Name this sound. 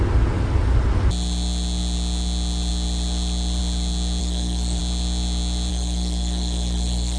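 electrical hum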